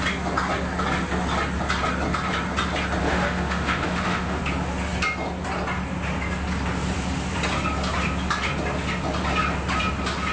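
Commercial kitchen wok station: a steady low hum from the gas wok burners and extraction hoods, under a continual clatter of metal utensils knocking and scraping against a wok.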